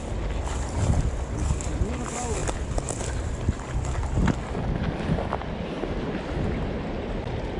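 Wind buffeting the microphone over the steady rush of a river, with a few small clicks and knocks from handling a spinning reel and rod while a trout is reeled in.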